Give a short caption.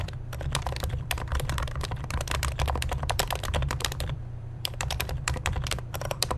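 Continuous typing on a Norbauer Norbatouch, a Topre electro-capacitive keyboard with lubed switches, silencing rings and MT3-profile keycaps, giving quick muted keystrokes with a few brief pauses. The builder still hears a high-pitched note on the upstroke and suspects overlube or the 45 g domes.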